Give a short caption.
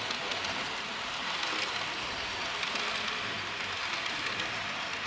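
Model trains running on a model railway layout: a steady whirring rattle of small wheels on track, with many fine clicks.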